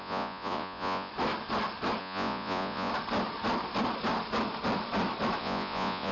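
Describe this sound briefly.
BR Standard Class 9F 2-10-0 steam locomotive 92212 pulling away with a train.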